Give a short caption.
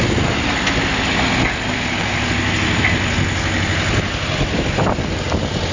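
Engine of an old tractor-based forklift running close up, its speed rising and falling as it works, with a few sharp knocks along the way.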